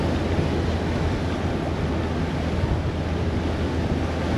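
Wind buffeting the microphone with a steady low rumble, over the constant wash of ocean surf.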